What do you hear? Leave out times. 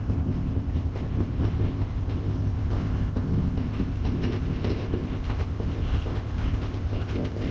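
Passenger train running along the rails: a steady rumble of wheels on track with scattered knocks, and thin high wheel squeals in the later half.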